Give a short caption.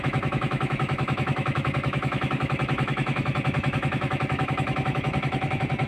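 Fishing boat's engine running steadily at low speed under way.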